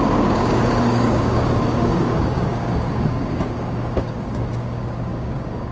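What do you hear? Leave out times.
Diesel multiple-unit trains moving through a station.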